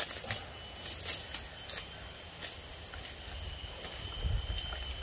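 Steady high-pitched buzzing of insects in two tones, a higher one joining about halfway through, over faint scattered ticks and rustles of soil being handled.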